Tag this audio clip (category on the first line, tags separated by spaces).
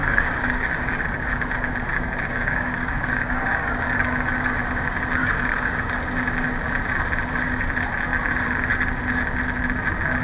Soundscapes > Nature
natural-soundscape modified-soundscape nature field-recording sound-installation artistic-intervention